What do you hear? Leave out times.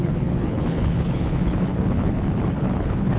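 Pure stock race car engine at racing speed, heard from a camera on its hood.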